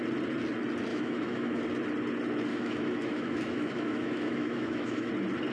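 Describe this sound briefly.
A steady low hum, unchanging throughout.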